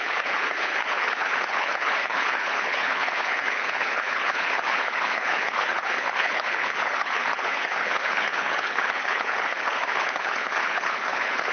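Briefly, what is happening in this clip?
Audience applauding steadily, a dense even clapping that neither builds nor fades.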